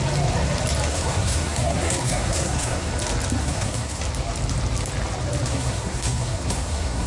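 Mushrooms sizzling in a hot pan with scattered crackles and spits as cooking cream is poured over them, above a steady low hum.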